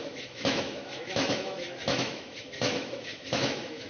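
Metal ladle clanging and scraping against a large metal wok in a steady rhythm, about three strokes every two seconds, as fried rice is tossed and stirred over a gas burner.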